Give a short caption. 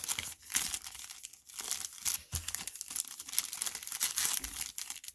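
Foil-lined baseball card pack wrappers crinkling and rustling continuously as they are handled and the opened packs are shuffled in the hand.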